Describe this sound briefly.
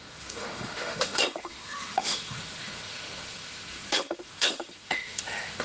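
Steel cleaver striking a thick wooden chopping block: a few separate chops and knocks while garlic cloves are cut and smashed.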